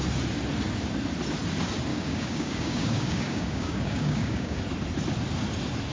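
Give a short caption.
Double-stack intermodal freight train's container well cars rolling past, a steady low rumble of steel wheels on rail with occasional sharp clacks.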